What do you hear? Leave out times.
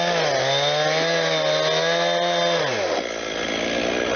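Stihl MS 391 two-stroke chainsaw idling.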